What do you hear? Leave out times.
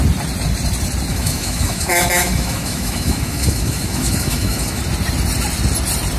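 Kobelco crawler excavator's diesel engine running as the machine swings and works, with wind buffeting the microphone.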